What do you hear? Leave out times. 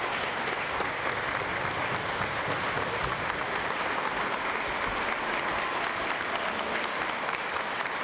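An audience applauding steadily and at length, many hands clapping at once in a dense, even patter, as a welcome for a speaker who has just been introduced.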